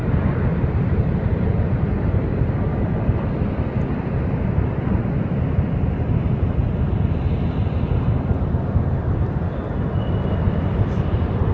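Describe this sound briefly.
Steady low drone of heavy machinery from docked container ships and the port's gantry cranes, with a constant low hum.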